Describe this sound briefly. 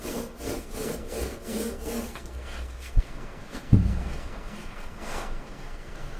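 Small paint roller rolled back and forth over a cabinet panel, laying on gray bilge enamel: a run of quick, even rubbing strokes over a low hum.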